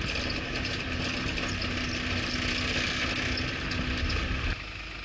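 Toyota Hilux pickup driving along a rutted dirt track, heard from its load bed: engine and tyre noise under a constant clatter and rattle of the bed and its loose gear. The sound drops suddenly to a quieter level about four and a half seconds in.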